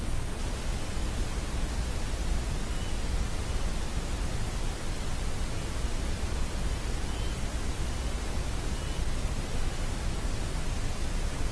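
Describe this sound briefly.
Steady loud static hiss from a nest-camera microphone feed.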